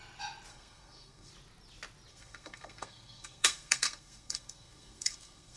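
Scattered sharp clicks and snaps as a CPU is set into a Gigabyte H61 motherboard's LGA1155 socket and the socket's metal load plate and retention lever are clamped shut. The loudest snaps come as a quick pair a little past the middle.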